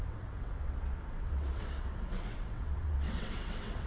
Utena, Lithuania, building renovation
Building renovation works
Utenos rajono savivaldybė, Utenos apskritis, Lietuva, 10 August 2021